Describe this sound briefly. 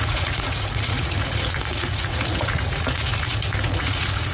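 An egg and rounds of Japanese yam frying in hot oil in a pan.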